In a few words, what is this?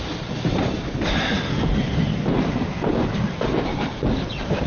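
footsteps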